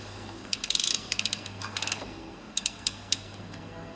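Plastic toy dump truck being worked by hand, its mechanism giving short runs of rapid ratcheting clicks, several times.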